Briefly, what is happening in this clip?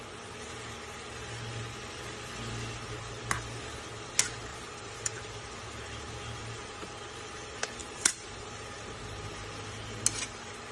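Steady mechanical hum with a faint hiss over chicken pieces cooking in a metal pot, broken by about ten short sharp clicks of a utensil against the pot.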